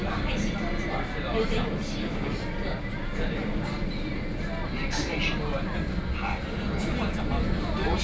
Shanghai, China - Line 10 (Shanghai Metro)
from East Nanjing Road Station to Youdian Xincun Station, Binaural recording, Zoom H6+ Soundman OKM II
23 November 2013, 19:01